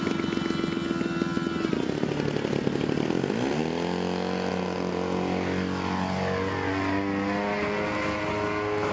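BME 110 twin-cylinder two-stroke gasoline engine and propeller of a giant-scale Yak 55SP radio-control aerobatic plane, running at low throttle. About one and a half seconds in it is opened up, rising to full power over the next two seconds for takeoff. It then holds a steady high-revving drone whose pitch slides slightly as the plane climbs away.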